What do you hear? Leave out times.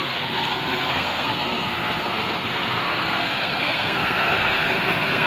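Gas blowtorch on a hose burning with a steady, unbroken hiss and rush of flame as it heats a PVC pipe.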